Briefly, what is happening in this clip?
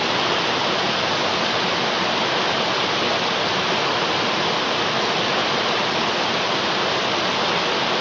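Fast river water rushing over rocks and rapids: a steady, even rush of white water.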